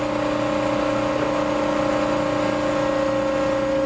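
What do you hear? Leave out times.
Volumetric concrete mixer truck running while it discharges concrete down its chute: a steady engine drone with an even, constant-pitched whine from the mixing drive.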